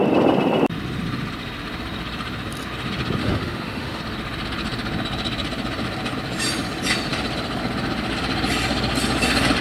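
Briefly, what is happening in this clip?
English Electric series 1400 diesel locomotive hauling a train of empty open steel scrap wagons past, the rumble of the train growing louder.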